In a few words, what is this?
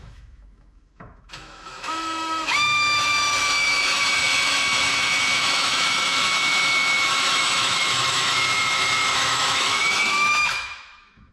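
cordless drill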